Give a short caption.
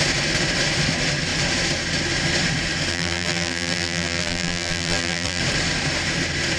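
Triumph Rocket III's inline three-cylinder engine running as the motorcycle cruises, with wind rushing over the microphone.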